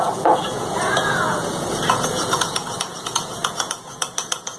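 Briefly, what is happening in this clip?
Metal spoon stirring honey into tulsi leaf juice in a ceramic cup.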